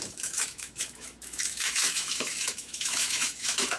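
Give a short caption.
Foil trading-card pack wrapper crinkling and being torn open, with scattered light clicks and rustles of cards being handled.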